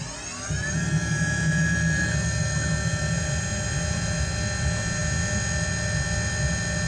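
Tormach PCNC440 CNC mill spindle spinning up over about two seconds, its whine rising in pitch, then running at a steady high whine. A low rushing noise comes in beneath it about half a second in.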